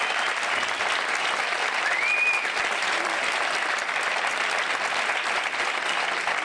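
A large audience applauding steadily, with one brief rising cry about two seconds in.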